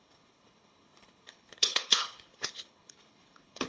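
Handheld stapler snapping shut to drive a single staple through a small stack of fan-folded paper: two sharp clicks close together about two seconds in, followed by a couple of lighter clicks.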